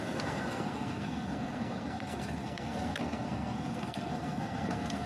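Steady low hum inside a parked car with its engine idling, with a few faint ticks scattered through.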